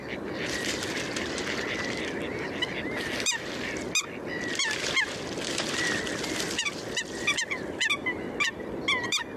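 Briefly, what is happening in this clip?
Eurasian coots fighting and chasing on open water: bouts of splashing, with short sharp honking calls.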